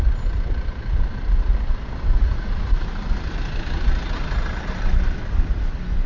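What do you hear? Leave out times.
City street traffic heard while walking: motor vehicles passing over a steady low rumble.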